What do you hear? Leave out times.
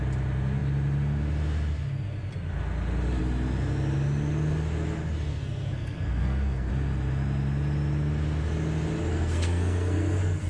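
Freightliner Classic XL diesel with straight pipes running hard under load.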